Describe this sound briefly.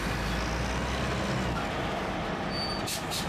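Reach stacker's diesel engine running steadily as it lowers a shipping container onto a flat rail wagon, with scattered sharp clanks and short hisses throughout.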